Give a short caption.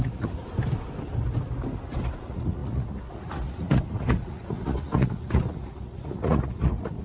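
Belanger/Econocraft tunnel car wash cloth brushes and hanging cloth strips slapping and rubbing over the car's body and glass, heard from inside the cabin, with water spraying.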